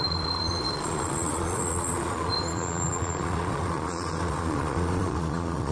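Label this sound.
fire truck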